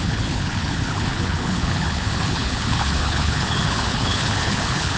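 Steady rushing noise of floodwater flowing across a street.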